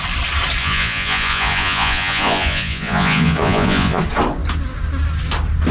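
Water pouring from a plastic watering can onto potted plants, a steady splashing hiss that stops about two and a half seconds in, followed by a few knocks as the can is handled.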